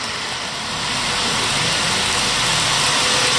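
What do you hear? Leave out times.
HO scale model freight train rolling past on the track: a steady noise of the car wheels on the rails, with the hum of the locomotive motors.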